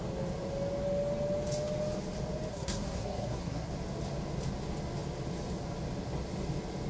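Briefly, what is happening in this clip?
Inside an Izukyu 2100-series electric train on the move: a steady low running rumble.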